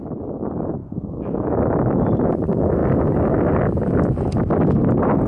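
Wind buffeting the camera microphone, a loud rough rumble that grows over the first couple of seconds and then holds, with rustling and small knocks as the camera is moved about.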